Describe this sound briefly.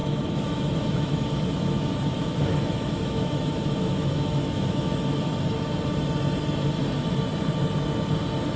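Volvo FH12's diesel engine running steadily, heard close up at the air dryer's unloader valve.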